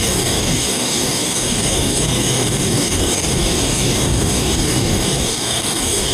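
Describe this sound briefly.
Steady hiss of a Primus gas stove burner turned up to full, alongside a Kelly Kettle's wood fire being blown into at its base.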